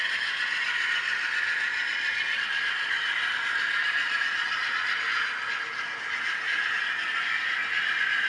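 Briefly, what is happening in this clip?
HO-scale Korea Brass U25C model locomotive's factory-fitted TCS WOWsound decoder playing a GE diesel engine sound through its small onboard speaker, running steadily and thin-sounding with almost no deep rumble.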